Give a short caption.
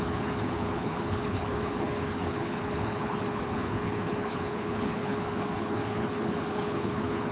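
Airbus A220-300 cabin noise while the airliner taxis: a steady rumble of the engines and airflow, with a steady mid-pitched hum and a faint high whine running through it.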